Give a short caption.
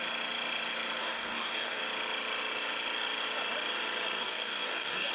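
Double-knife CNC wood lathe turning a wooden spindle: the knives shave the spinning wood with a loud, steady hiss over the machine's running whine.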